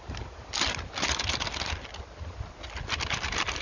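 Plastic and foil packaging crinkling and rustling in short bursts as an MRE entrée pouch is forced into its tight flameless ration heater sleeve.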